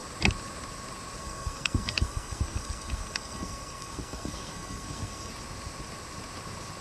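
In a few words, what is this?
horse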